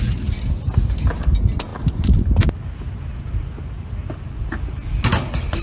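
Fidget spinner held against a spinning BMX front wheel: a hiss at first, then a few sharp clicks and knocks, over a low wind rumble on the microphone.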